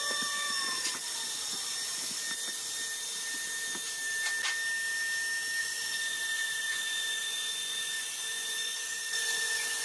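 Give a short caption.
Dongcheng plunge router running at speed, its bit cutting a shallow groove into a wooden board: a steady high whine over the hiss of cutting wood, with a few faint clicks.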